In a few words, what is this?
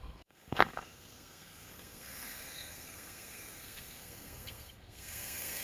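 gas torch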